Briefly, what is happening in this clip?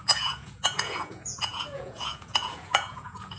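Cutlery clinking and scraping against dishes.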